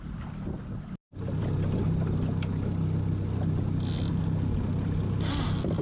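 Outboard motor running steadily under a trolling boat, with wind on the microphone; the sound cuts out for a moment a little over half a second in. Later come two short high-pitched buzzing bursts, a salmon reel's drag paying out line as a fish strikes.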